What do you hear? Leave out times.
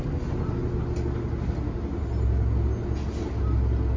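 Orion VII diesel city bus under way, heard inside the passenger cabin: a steady low engine drone and road rumble.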